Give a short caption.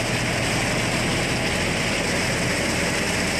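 Mahindra Arjun Novo 605 DI-i tractor's diesel engine running steadily under load, driving a rotavator whose spinning blades churn through wet paddy mud.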